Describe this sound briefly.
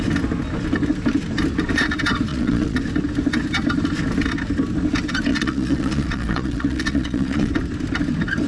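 Vehicle driving along a rough dirt road: a steady low rumble of engine and tyres, broken by many small rattles and knocks over the bumps.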